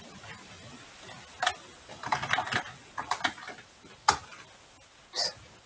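Typing on a computer keyboard: faint keystroke clicks in short irregular bursts, starting a little under two seconds in.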